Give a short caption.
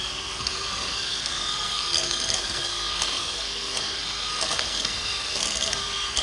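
Electric hand mixer running steadily, its beaters creaming butter and icing sugar in a glass bowl, with a few light clicks.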